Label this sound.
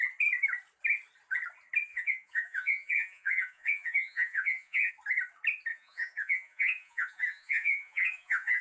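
bulbul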